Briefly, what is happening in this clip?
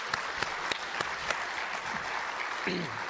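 Audience applauding: many hands clapping steadily, with a few louder single claps close to the microphone.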